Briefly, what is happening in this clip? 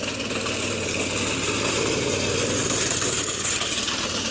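Small go-kart engine running hard as the kart laps a tight grass-and-dirt loop.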